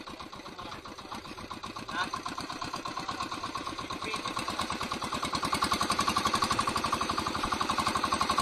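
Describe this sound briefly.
Outrigger fishing boat's engine running with a rapid, even putter.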